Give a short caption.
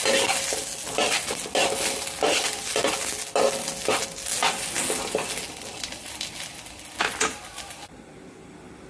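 Metal spatula scraping and stirring charred red chillies and garlic cloves around a dry steel wok.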